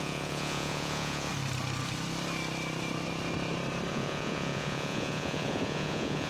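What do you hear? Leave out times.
Motorcycle engine running while riding.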